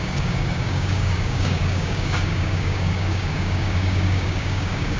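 Steady low mechanical hum, with two faint clicks about one and a half seconds in.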